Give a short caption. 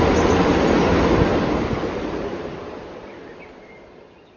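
Steady outdoor rushing noise, like running water.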